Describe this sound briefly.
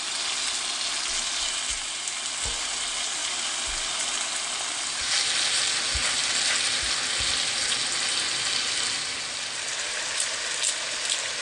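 Chicken pieces sizzling in oil in a frying pan as they sear and brown.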